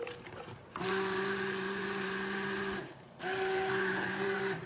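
Stick blender running in two pulses, about two seconds and then about a second and a half, with a steady motor hum that starts and stops sharply. It is blending a slushy coconut milk and oil soap mixture until it is smooth. A few light clicks come first.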